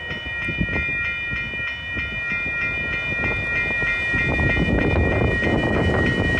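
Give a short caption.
Level crossing warning bells ringing steadily while a diesel freight train approaches.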